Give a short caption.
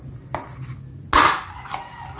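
Black polymer pistol holster being handled and adjusted.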